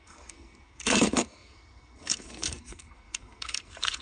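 Hard plastic clicks and rattles of small toys being handled. A loud cluster comes about a second in, then scattered lighter clicks.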